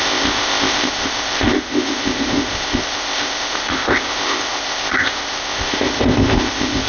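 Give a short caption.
A steady electrical hum with scattered small clicks and taps of hand tools and metal parts as the old mains dropper resistor is worked out of its asbestos case.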